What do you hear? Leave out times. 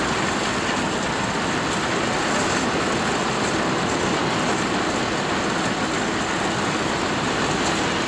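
Jenz HEM 593 Cobra truck-mounted wood chipper running under load, chipping logs and branches and blowing the chips through its discharge spout into a trailer.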